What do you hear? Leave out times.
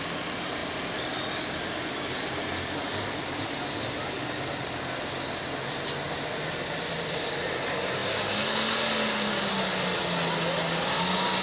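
Turbocharged engine of an International super farm pulling tractor. It runs at low throttle while hooked to the sled.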